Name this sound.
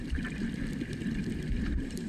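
water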